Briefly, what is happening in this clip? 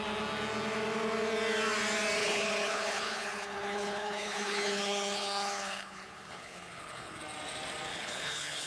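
Several pocketbikes' small two-stroke engines buzzing at high revs as they race around the circuit. Their pitch repeatedly rises and falls and overlaps as the bikes accelerate, brake for corners and pass by.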